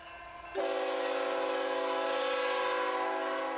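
Diesel locomotive air horn sounding one long, loud blast of several notes at once, starting about a second in over a rising train rumble and held steady.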